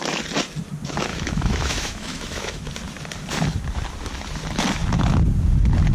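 Plastic bag of pelletized lime crinkling and rustling in a series of short crackles as it is handled over a push broadcast spreader, with one sharp click about four and a half seconds in. A low wind rumble on the microphone builds up over the last couple of seconds.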